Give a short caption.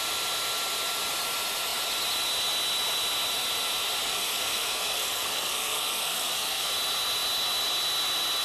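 CNC router spindle running at speed, its bull-nose bit milling a foam block.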